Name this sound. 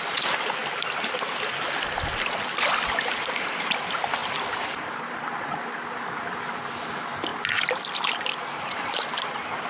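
outdoor ambience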